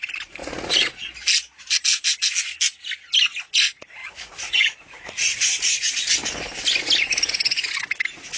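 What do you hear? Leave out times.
Budgerigars chattering: a dense, nonstop run of fast chirps and clicks.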